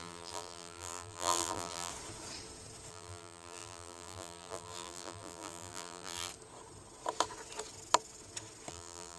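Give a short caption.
Rustling, scraping and scattered sharp clicks and taps from someone moving about in an attic and handling the camera among wooden joists and fibreglass insulation.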